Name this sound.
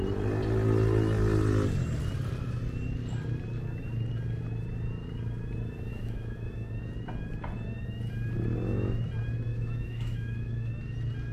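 motorcycle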